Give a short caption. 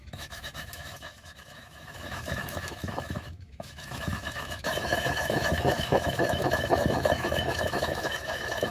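Wooden pestle grinding and pounding fresh coriander, green chilli and salt in a stone mortar: a rapid, grating scrape of wood against stone.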